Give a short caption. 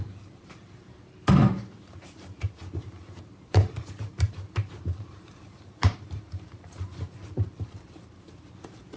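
Dragon fruit bread dough kneaded by hand on a stone countertop.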